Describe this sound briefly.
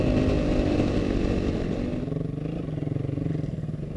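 Off-road motorcycle engine running and revving, its pitch repeatedly rising and falling.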